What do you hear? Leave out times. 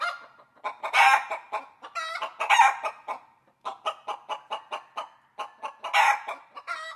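Hen clucking and cackling.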